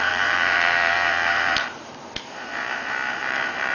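iSkin battery-powered facial cleansing brush running with a steady motor buzz that stops with a click of its switch a little under two seconds in. After another click it starts again, running more quietly.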